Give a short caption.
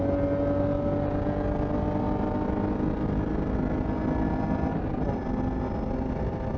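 BMW E30 325is race car's 2.5-litre straight-six engine running hard under racing load.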